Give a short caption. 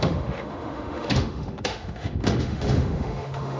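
Skateboard wheels rolling over metal ramps and asphalt, with several sharp clacks and bangs of the board against the metal ramps spread through it.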